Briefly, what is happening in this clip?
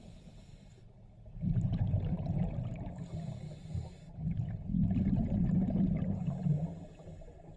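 Scuba diver breathing through a regulator underwater.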